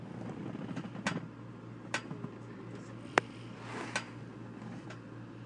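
A sleeping young child snoring faintly, a low breath swelling about half a second in and another near the end, with four sharp clicks spread through.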